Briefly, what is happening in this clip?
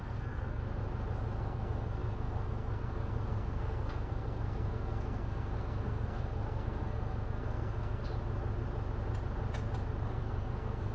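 Tractor engine running steadily.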